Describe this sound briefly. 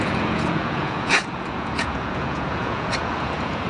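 Steady city street traffic noise from passing cars.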